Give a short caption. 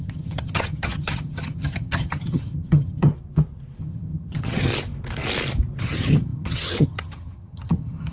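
Tarot cards handled and shuffled: a rapid run of card clicks.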